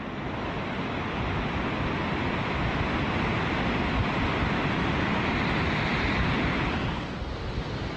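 Steady rushing noise of wind and surf at a beach, easing briefly about seven seconds in.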